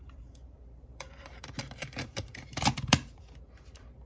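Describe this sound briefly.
Hands handling a Sony WM-EX641 cassette Walkman: scattered plastic clicks.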